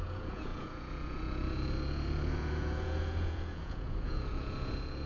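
Motorcycle engine running steadily as the bike rides along, a continuous low drone with faint slowly rising tones as it pulls.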